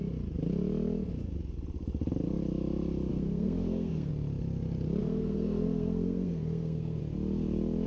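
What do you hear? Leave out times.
A 2009 Yamaha WR250X's 250 cc single-cylinder four-stroke engine running on a dirt trail, its note rising and falling again and again as the throttle is opened and closed, sounding muffled.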